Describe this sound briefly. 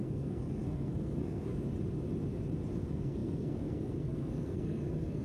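Airliner engine noise: a steady low roar that holds the same pitch and level throughout.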